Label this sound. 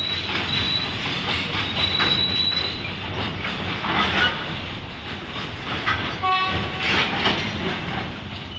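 freight train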